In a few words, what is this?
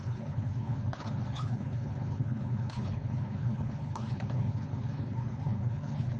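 spoon and pan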